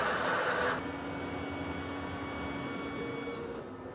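Otter 40 DTF printer printing its printhead test pattern, its carriage and motors whirring steadily, with a louder rushing noise in about the first second.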